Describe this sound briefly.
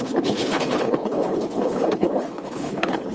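Summer toboggan sled running fast down a trough-type track: a steady rumbling scrape of the sled in the channel, with frequent short clicks and knocks.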